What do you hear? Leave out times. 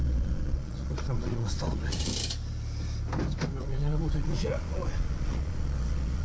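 Motorhome engine running steadily at low revs while the vehicle creeps forward during slow parking manoeuvres.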